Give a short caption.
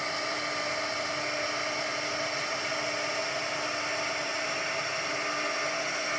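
CNC router spindle running at speed, its small carving bit milling a 3D relief into a wooden board: a steady whine over the hiss of the cut.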